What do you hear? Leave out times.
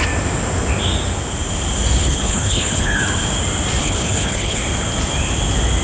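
Tropical forest ambience: a steady, high-pitched insect drone, with short bird chirps and calls scattered through it, over a low background rumble.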